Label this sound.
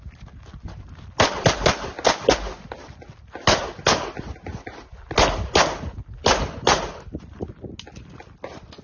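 pistol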